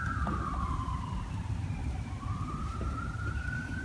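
Emergency vehicle siren wailing, a single tone that falls slowly over the first two seconds and then rises slowly again, over a low background rumble.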